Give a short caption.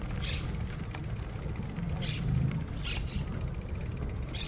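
Steady low rumble of wind and tyre noise from a bicycle ride on city streets.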